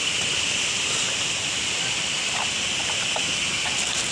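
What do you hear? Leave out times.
Steady high-pitched insect chorus droning on one even band.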